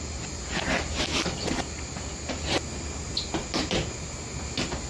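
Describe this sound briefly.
Irregular taps and knocks from dancers moving and stepping on the floor, some in quick clusters, over a steady low hum.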